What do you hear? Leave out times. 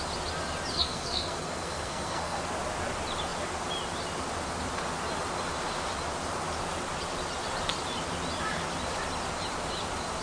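Steady outdoor background noise with faint, scattered high chirps.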